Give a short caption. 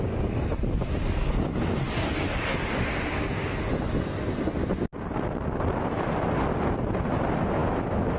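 Road traffic with buses and trucks driving past, wind buffeting the microphone.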